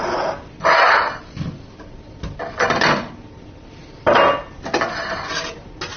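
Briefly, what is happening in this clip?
A peeled carrot rubbed rapidly up and down a stainless-steel box grater, a dense rasping in two long runs with a short pause between. Before the grating, a few separate knocks and clinks of china and the grater being handled.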